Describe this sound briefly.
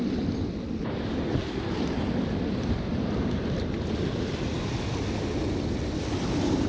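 Wind buffeting the camera microphone over small waves washing and breaking against jetty rocks, a steady low rush.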